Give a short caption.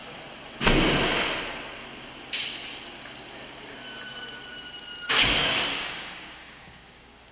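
Heavy doors banging shut in a hard-walled hallway: three loud bangs with echoing tails, the first and last deep and heavy.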